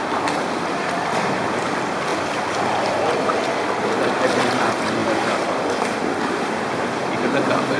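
A steady wash of water noise around inflatable sea canoes inside a sea cave, with the faint murmur of a group of paddlers' voices mixed in.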